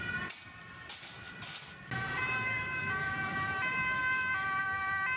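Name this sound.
ambulance siren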